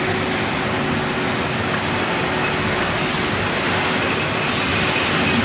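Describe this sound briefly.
Beer-bottle conveyor line running: a steady machine hum with a steady high whine over a dense mechanical rush.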